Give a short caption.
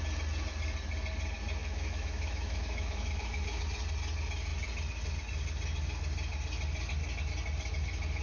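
Custom Jeep's 350 Chevy V8 running steadily through its Magnaflow dual exhaust, a continuous low rumble.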